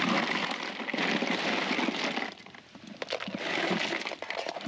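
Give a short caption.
Ice crunching and clattering in an esky as chilled mud crabs are dug out of it, coming in several long spells with brief pauses between.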